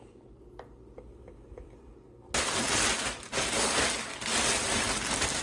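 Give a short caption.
Plastic packaging crinkling and rustling as a parcel is unwrapped by hand.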